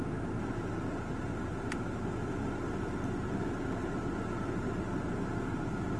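Steady low rumble of an idling vehicle engine, heard from inside a car, with one faint click about two seconds in.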